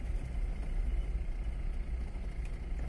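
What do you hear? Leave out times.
Car driving slowly on an unpaved dirt road, heard from inside the cabin: a steady low engine and tyre rumble.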